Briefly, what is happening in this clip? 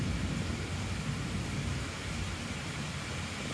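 Heavy rain falling steadily, with rolls of thunder rumbling under it.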